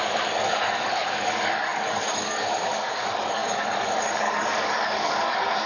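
Military helicopter flying low past, its rotor and turbine engines running loud and steady, with a high steady turbine whine.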